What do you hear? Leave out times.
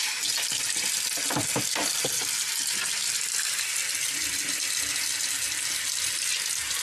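Tap water running into a sink while a dirty aquarium filter sponge is rinsed under it.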